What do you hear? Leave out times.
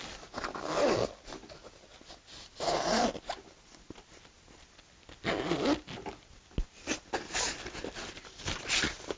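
Zips on a textile motorcycle airbag rucksack being pulled open and shut, a long run of separate zip strokes, some quick and some drawn out, starting and stopping throughout.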